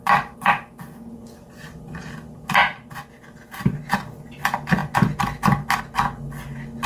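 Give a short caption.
Chef's knife chopping on a bamboo cutting board.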